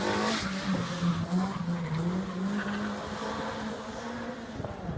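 Slalom race car's engine running hard, its pitch rising and falling with the throttle, with a burst of tyre squeal within the first second.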